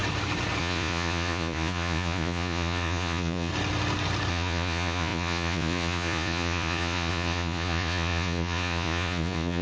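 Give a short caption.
A river cruise boat's engine running steadily under way, a constant low hum over the rushing of water along the hull.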